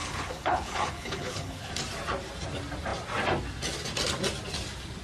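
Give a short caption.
A metal baking tray scraping and knocking against the ledge of a wood-fired brick oven as it is shifted with a long iron hook: irregular scrapes and clicks.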